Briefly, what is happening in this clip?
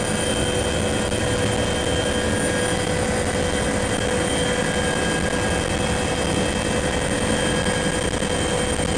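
Bell 212 helicopter heard from inside the cockpit: the steady whine of its twin turboshaft engines over the dense beat of the rotor and gearbox.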